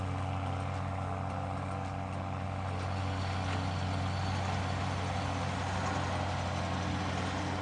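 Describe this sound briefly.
Heavy diesel truck engine running steadily.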